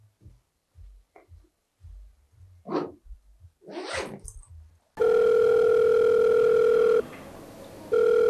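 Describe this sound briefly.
Telephone ringback tone heard as an outgoing call rings.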